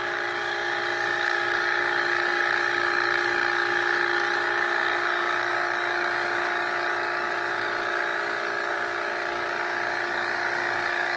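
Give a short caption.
Model Stirling engine running at speed.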